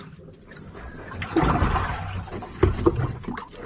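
Flood water being bailed by hand out of a boat's compartment: swells of sloshing and pouring water, with a few sharp knocks near the end.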